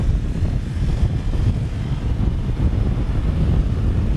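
Wind buffeting the microphone: a steady, gusty low rumble with no distinct tones.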